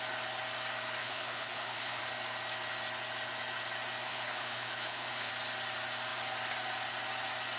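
Billiard cue lathe running steadily: an even electric-motor hum with a hiss over it as the cue shaft spins.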